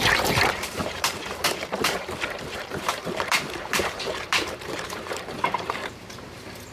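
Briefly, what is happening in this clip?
A wooden spoon stirring thick, wet batter in a metal bowl.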